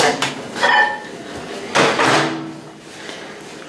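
Microwave oven door being opened and a dish of microwave-thawed mango handled: a few sharp clicks and knocks, the loudest about two seconds in.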